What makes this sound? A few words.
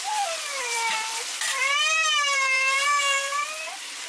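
frying food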